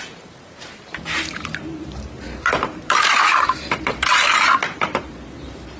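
Metal scoop clinking and scraping against a steel hydraulic-tile mould as red colour paste is poured into it: a sharp clink about two and a half seconds in, then two scrapes of about half a second each.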